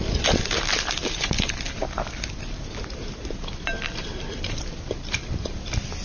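A fork breaking into a toasted panini on a ceramic plate: a run of small crackles and clicks from the crust and metal touching the plate, busiest in the first two seconds, then sparser.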